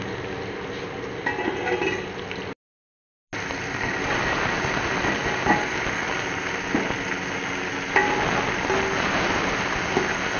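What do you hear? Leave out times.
Sliced okra frying in oil in a metal pot: a steady sizzle with an occasional clink of the ladle stirring. After a short break in the sound, chopped onions sizzle louder in the oil, with more frequent ladle clinks and scrapes against the pot.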